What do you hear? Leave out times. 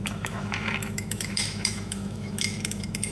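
A metal fork beating an egg in a small glass bowl: quick, light clicks of the tines against the glass.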